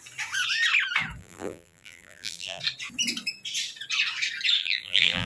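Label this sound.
budgie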